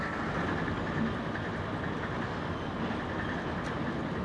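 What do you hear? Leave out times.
Heavy diesel log-handling machinery, a Kalmar RTD1623 log stacker, running and working.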